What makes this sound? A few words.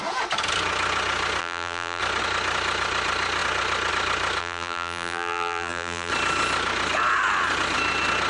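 tractor engine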